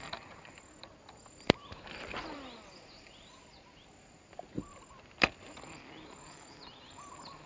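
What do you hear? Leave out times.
Rural outdoor ambience.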